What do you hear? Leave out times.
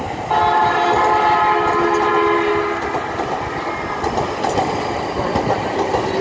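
A train running past on the tracks below.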